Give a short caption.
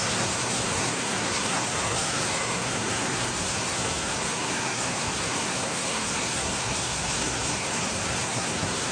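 Heavy rain pouring steadily onto the ground and puddles: a dense, even hiss that does not let up.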